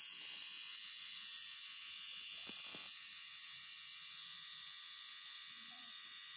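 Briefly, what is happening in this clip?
Tattoo machine buzzing steadily as it lines a tattoo outline on skin.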